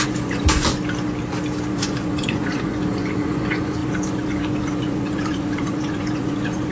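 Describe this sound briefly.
Small tabletop water fountain trickling and dripping into its pebble-filled bowl, over a low steady hum, with a couple of brief rustles.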